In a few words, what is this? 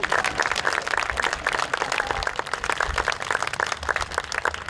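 applause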